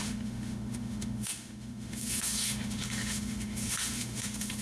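Plastic packaging of toy joke spiders being handled and opened: crinkling rustles, one sharp click about one and a half seconds in, and a couple of lighter clicks near the end, over a steady low hum.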